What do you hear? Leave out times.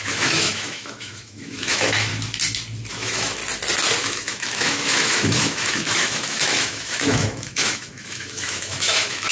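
Thin plastic packaging bag crinkling and crackling as it is handled and slit open with a utility knife.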